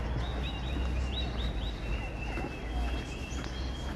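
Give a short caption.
Birds calling in the bush: quick series of short, high chirps repeated over and over, over a steady low rumble.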